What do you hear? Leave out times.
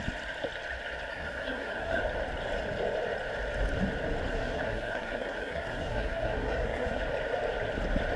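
Muffled underwater pool sound through a camera's housing.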